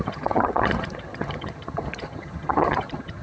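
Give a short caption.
Footsteps on bare rock with clothing and backpack rustling close to the microphone: irregular small clicks and a few louder scuffs and scrapes.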